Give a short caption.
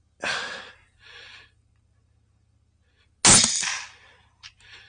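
Four loud rifle shots fired at running feral hogs.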